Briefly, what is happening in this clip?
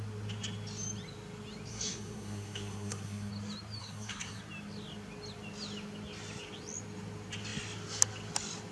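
Small birds chirping, many short calls, over a steady low hum.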